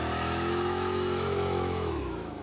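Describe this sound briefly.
Compact pickup truck's engine revving hard and held high while its rear tyres spin in a burnout.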